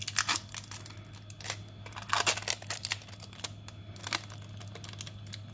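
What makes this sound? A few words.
tape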